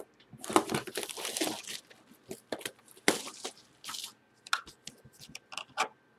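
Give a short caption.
Hands handling sealed cardboard trading-card boxes and tearing and scrunching off their plastic shrink-wrap.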